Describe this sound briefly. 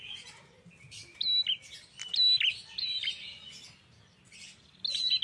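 A caged prenjak singing.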